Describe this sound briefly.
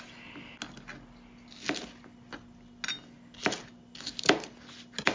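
Kitchen knife slicing through bell peppers and knocking on a plastic cutting board: about eight separate, irregular knocks.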